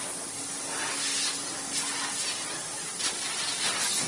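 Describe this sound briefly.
Tyre-retreading workshop noise.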